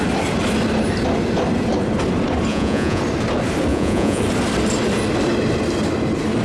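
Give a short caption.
Cars of a CSX intermodal freight train rolling past steadily, a continuous loud rumble of wheels on rail.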